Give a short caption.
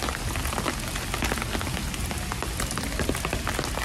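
Rain falling on the ground.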